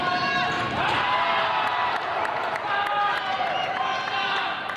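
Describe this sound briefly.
Indistinct voices of basketball players calling out on an indoor court during a game.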